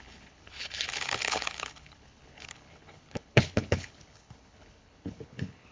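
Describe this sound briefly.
Plastic flower pot being handled to free a plant.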